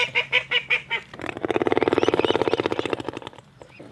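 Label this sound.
waterfowl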